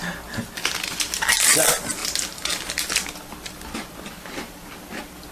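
Plastic packaging inside a box of Vinch chocolate biscuits crinkling and crackling as a biscuit is taken out, in a quick run of irregular small crackles and clicks.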